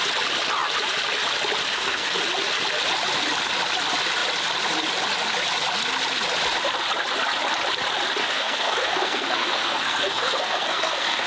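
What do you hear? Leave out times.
Water running steadily from a pipe and splashing into a plastic basin while pig intestines are rinsed and sloshed by hand.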